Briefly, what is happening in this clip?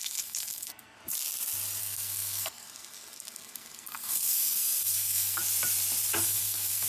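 Coated chicken wings deep-frying in hot oil.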